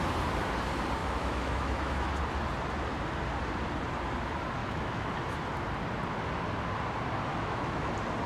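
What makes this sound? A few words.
road traffic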